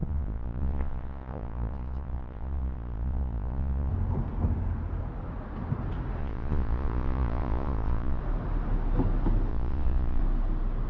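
City street traffic: a motor vehicle's engine running low and steady with tyre and road noise that swells as it passes close, loudest about seven and a half to nine and a half seconds in.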